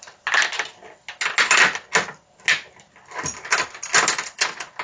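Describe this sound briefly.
A bunch of keys jangling and clicking in a door lock as the door is locked, an irregular run of short rattles and clicks.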